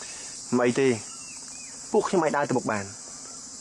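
A steady, high-pitched insect chorus runs throughout, under two short stretches of a man's speech.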